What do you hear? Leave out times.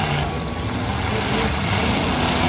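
Several demolition derby pickup trucks' engines running at once, a few revving so that their pitch rises and falls over a steady mechanical din.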